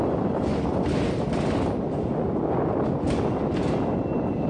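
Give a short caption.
Hong Kong double-decker tram heard from on board, running along the street tracks: a steady rumble of steel wheels on rail with a faint high whine, and scattered clicks and knocks from the rails and the car body.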